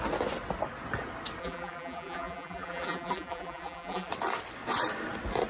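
Folding knife blade slitting the seal sticker on a small cardboard box, heard as a few short scrapes and rustles of blade and cardboard in the second half, after a quiet start.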